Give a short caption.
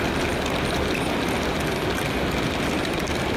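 A model railway goods train of loaded coal wagons rolling along the track: a steady, even rumble with a few faint ticks from the wheels on the rails.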